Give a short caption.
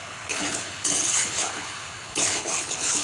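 A spatula stirring and scraping wilted taro leaves around a kadai over a light sizzle of frying oil. It clacks sharply against the pan several times.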